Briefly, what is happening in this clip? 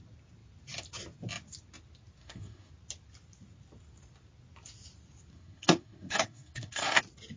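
Irregular clicks, taps and knocks of hands working a handline hook and line and knocking against the wooden hull of a small fishing boat.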